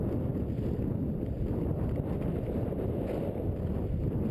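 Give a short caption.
Wind buffeting the microphone of a chest-mounted GoPro while skiing downhill fast, with the hiss and scrape of skis carving on packed snow.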